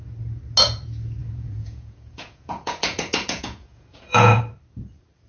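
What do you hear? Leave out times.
A drinking glass used as a flour measure clinks. First comes a sharp clink as flour is spooned into it with a metal spoon.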